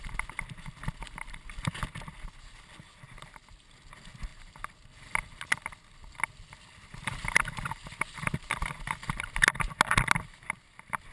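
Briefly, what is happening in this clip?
Mountain bike rattling and clattering down a rough dirt trail, recorded by a GoPro on the handlebars: a constant run of sharp knocks from the bike and tyres over the bumps.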